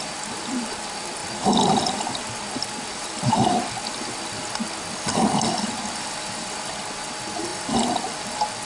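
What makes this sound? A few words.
water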